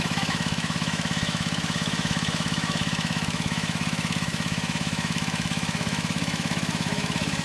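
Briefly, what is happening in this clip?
A small engine running steadily at constant speed, a low, even drone with a fast pulse.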